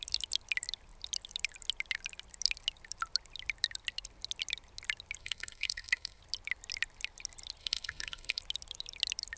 Soundscapes > Nature
Tiny Marble Stream Water
Recorded with Zoom H5 in a forest in switzerland
creek, river, stream, Water, waterstream